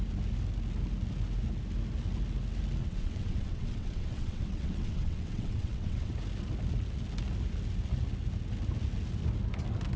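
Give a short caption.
Inside a VW T4 campervan driving in the rain: a steady low rumble of engine and tyres on the wet road, with raindrops ticking on the windscreen and roof.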